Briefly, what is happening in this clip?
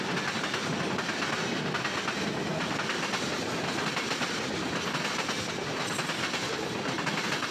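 Freight train of tank cars, covered hoppers and flatcars rolling past close by: a steady loud rumble with the clickety-clack of wheels over rail joints.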